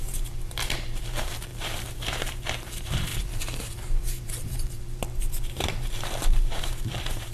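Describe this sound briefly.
Hands crushing and crumbling lumps of reformed gym chalk between the fingers: a dense, irregular run of crunches and crackles as the pressed chalk breaks into powder. A steady low hum runs underneath.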